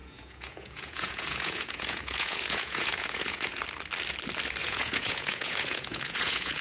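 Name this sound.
plastic wrap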